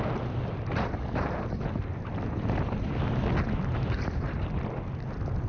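Wind rushing over a GoPro's microphone during a fast downhill ski run, a heavy steady rumble. Over it, skis hiss through the snow, swelling in brief surges with the turns.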